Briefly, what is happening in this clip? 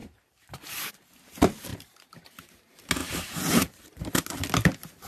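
Cardboard cartons being handled.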